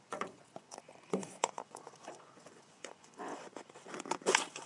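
A taped cardboard shipping box being opened: a utility knife scratching through the tape, then the cardboard flaps being pulled apart, with scattered clicks and rustling. Two louder tearing rips come about three and a half and four and a half seconds in.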